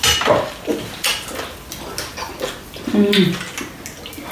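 Close-up eating sounds of people eating with their hands at a table: scattered soft clicks and taps of mouth sounds and food handled on plates, with a short hummed 'mm' about three seconds in.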